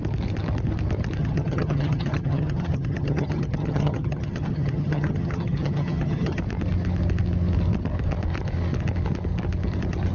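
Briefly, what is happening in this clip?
Vespa scooter engines running at a steady cruising speed, their note rising and falling a little, with wind buffeting the microphone.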